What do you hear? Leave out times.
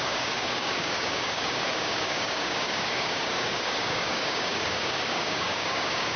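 Steady rushing noise, even and unbroken, with no separate events in it.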